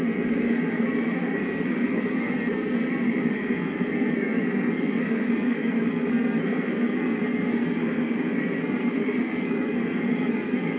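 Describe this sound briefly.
White noise machine running: a steady, unchanging whoosh of noise.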